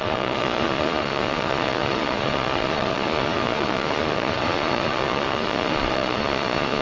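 Steady whirring hum of a standing electric passenger train's onboard equipment at the platform, with a few faint steady tones in it. A short high hiss comes near the end.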